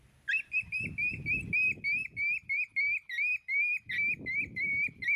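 Small dog whimpering in a rapid, even series of high-pitched yelps, about four or five a second, starting about half a second in, with bursts of low noise underneath.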